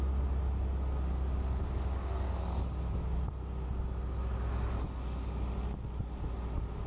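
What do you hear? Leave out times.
A 125cc Yamaha motorcycle engine running steadily while riding at road speed, with road and wind rumble on the camera's microphone and surrounding traffic.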